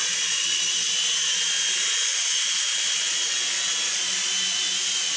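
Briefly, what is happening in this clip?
Syma S026G mini Chinook RC helicopter in flight.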